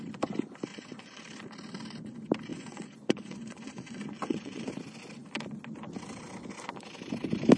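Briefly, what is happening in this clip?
Small wire brush scrubbing rust off a corroded skeleton key: a run of quick scratchy strokes.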